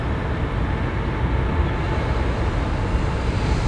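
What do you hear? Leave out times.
Boeing 777 freighter's GE90 jet engines at takeoff thrust: a deep, steady rumble that grows gradually louder.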